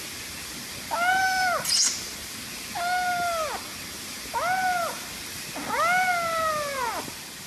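A young kitten meowing four times, each meow a high call that rises and then falls in pitch, the last one the longest. A brief sharp click comes just after the first meow.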